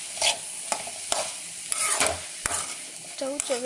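Perforated metal spatula stirring and scraping diced chayote around an aluminium kadai, in sharp strokes over a steady sizzle of frying. A voice with a wavering pitch comes in near the end.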